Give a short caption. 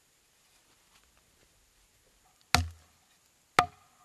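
Bamboo poles clattering and rustling as they are handled.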